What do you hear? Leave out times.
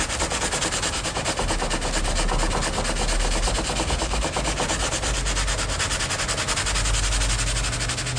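Hand wet-sanding of a kayak's plastic hull with a sanding pad, scrubbing back and forth over a crack to rough up the surface before it is heat-welded.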